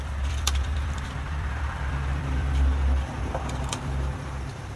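Low engine rumble of a motor vehicle running nearby, easing off about three seconds in, with a couple of light clicks.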